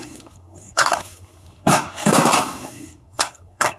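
Metallic clicks and clacks of an AR-15's bolt and charging handle being worked by hand while a spent brass case is pinched in the ejection port to set up a stovepipe malfunction. There are several sharp clacks, the loudest just under two seconds in, followed by a short rattle.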